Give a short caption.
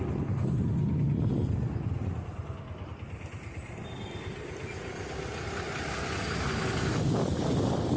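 Road and traffic noise heard from a moving motorbike: engine and tyre noise.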